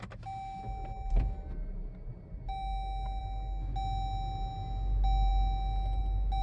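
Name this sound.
car chime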